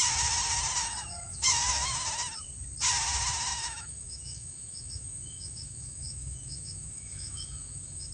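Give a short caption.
Greater coucal chicks hissing in the nest.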